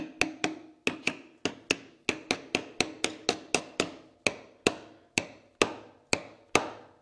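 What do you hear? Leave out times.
Soft-faced mallet tapping a part into place in a milling machine's cast-iron saddle.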